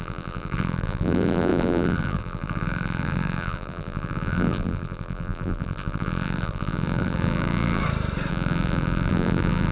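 Bike-taxi motorcycle engine running steadily at low speed as the bike rolls along. About one and a half seconds in there is a brief louder rush.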